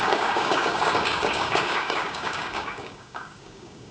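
Audience applauding, faint and dense, dying away about three seconds in.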